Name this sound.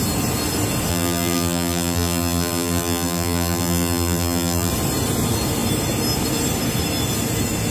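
airport machinery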